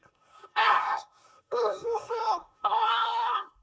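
A boy's loud wordless cries, three in a row, each about half a second to a second long and high-pitched, his reaction to the burn of very spicy pizza.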